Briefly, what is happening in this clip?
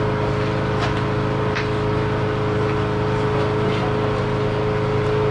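A steady machine hum with one constant mid-pitched tone, running evenly, with a few faint clicks.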